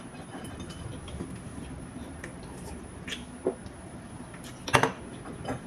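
Eating sounds: chewing fried chicken with small mouth clicks, then a sip from a soda can. A little after four and a half seconds in there is a sharp knock, the can being set back down on the table. A steady low rumble runs underneath.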